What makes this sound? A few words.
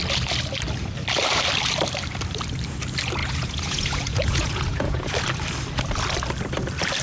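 water splashing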